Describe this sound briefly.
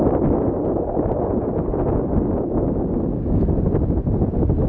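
Wind blowing across the microphone over small waves breaking and washing onto a pebble shore.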